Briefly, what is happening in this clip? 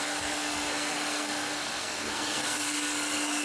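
Drum-type canister vacuum cleaner running with a steady hum.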